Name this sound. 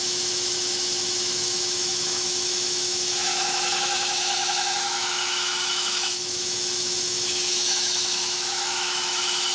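belt grinder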